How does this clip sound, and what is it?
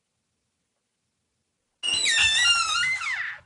Sound effects > Objects / House appliances
Old.Wooden.Door.Open.and.Close
#00:03 Old wooden door open and close. Recorded with zoom h5 recorder, with XYH-5 microphone capsule, removing some noise with Izotope RX.